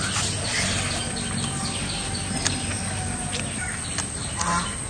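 Outdoor ambience: birds chirping over a steady low background noise, with a few short soft clicks.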